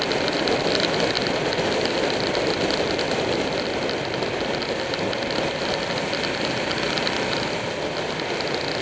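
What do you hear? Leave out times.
Motorcycle engine running at road speed under steady wind rush over the bike-mounted camera, its note drifting slowly up and down through the corners.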